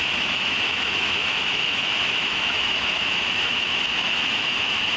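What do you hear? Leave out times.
Waterfall pouring steadily into a pool below, a constant rush of falling water with no breaks.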